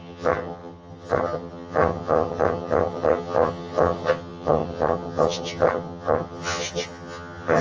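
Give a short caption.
Kitchen knife chopping raw potatoes on a cutting board in steady strokes.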